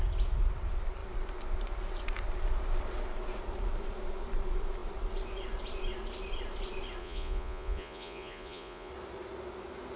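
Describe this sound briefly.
Honeybees humming steadily over an open hive while a brood frame is lifted out.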